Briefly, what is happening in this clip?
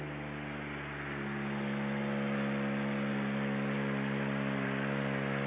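Turbocharged RB25 straight-six engine in an R30 Skyline idling steadily.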